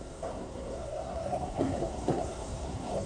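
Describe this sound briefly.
Keikyu 600 series electric train moving past, its motors whining in several tones that slowly rise in pitch as it gathers speed.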